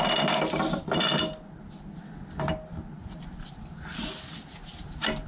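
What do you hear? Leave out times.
Steel lead screw of a Bridgeport mill table being turned by hand through its longitudinal feed nut, threads scraping and rubbing with a faint metallic ring.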